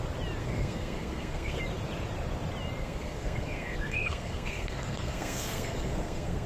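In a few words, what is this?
bird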